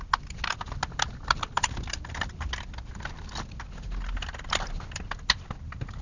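Irregular sharp clicks and knocks of small hand tools and a metal case handled on a tabletop: a screwdriver taken from its plastic bit case, and the IMAX B6AC charger's aluminium case turned over and its screws worked loose. The sharpest click comes right at the start.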